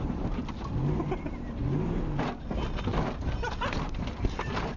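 Vehicle engine and drive noise heard from inside the cab while driving a snowy trail, the engine note rising and falling twice. Knocks and rattles come in over the second half.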